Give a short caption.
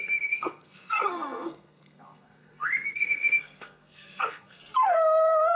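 Border terrier howling in a run of long, drawn-out calls. First come thin, high-pitched whining calls.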